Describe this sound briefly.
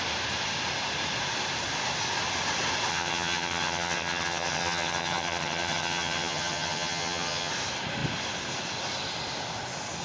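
Freight train of tank cars rolling past at speed.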